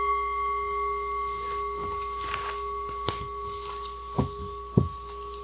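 A chime is struck once and rings with a clear, bell-like tone of several overtones, fading slowly over the six seconds. A few soft clicks, tarot cards being gathered up, come in the second half.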